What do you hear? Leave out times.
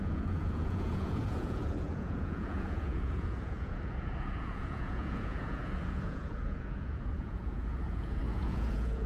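Street traffic: cars driving by.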